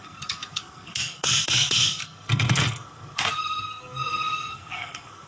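Hammer tapping a steel pipe set over the shaft of a vacuum cleaner motor, driving the bearing bracket into place: a run of irregular metallic knocks and scrapes, loudest about halfway through, with a few short ringing tones.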